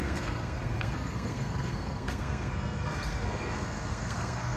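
Steady low engine rumble, with a few faint light clicks about one, two and three seconds in.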